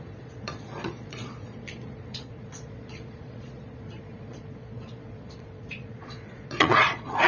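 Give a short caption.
Metal slotted spoon scraping and clinking against the pressure-cooker pan while stirring sugar as it melts into caramel.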